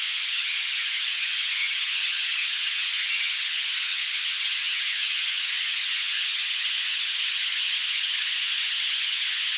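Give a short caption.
Steady rush of water from river cascades.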